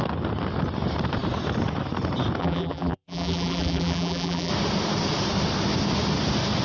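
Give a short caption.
Inside a car travelling fast on a highway: steady road and wind noise with the engine's drone underneath.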